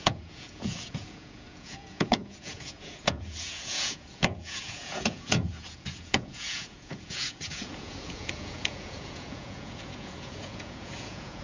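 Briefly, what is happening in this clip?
Irregular sharp clicks and knocks of plastic interior trim panels and clips being handled and pressed into place in a Scion tC's rear cabin.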